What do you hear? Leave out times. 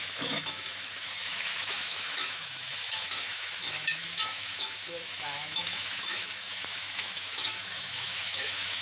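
Beef short ribs and sliced onions sizzling in hot oil in a steel wok as they are stir-fried, with a metal spatula repeatedly clinking and scraping against the pan.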